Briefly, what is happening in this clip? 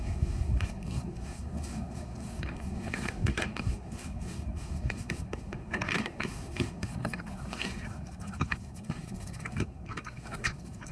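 A bristle brush scrapes and dabs liquid tannin rust remover onto rusty iron bone-grinder parts in a plastic tray, with scattered sharp clicks and knocks from the brush and parts.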